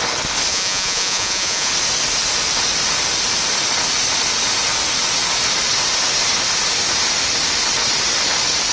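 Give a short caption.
Panasonic welding robot's MIG arc welding: a steady, loud hiss and crackle.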